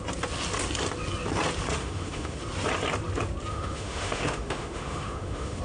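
Twig hand broom sweeping dry grass, twigs and leaves onto a dustpan: faint, quick brushy scrapes and crackles of dry debris, thinning out near the end.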